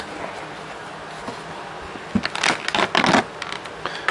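Clear plastic packaging crackling as a boxed vinyl figurine in its plastic tray is handled: a burst of crinkling about halfway through and a short one near the end.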